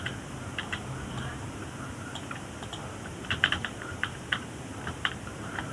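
Computer keyboard keys being pressed in short, irregular clusters of a few taps at a time.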